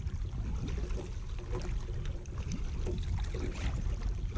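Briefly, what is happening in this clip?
Wind rumbling on the microphone over the splashing and dripping of a kayak paddle as the kayak moves forward on calm water.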